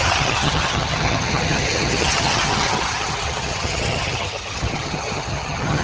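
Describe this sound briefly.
Wind buffeting the microphone over shallow sea water washing and lapping.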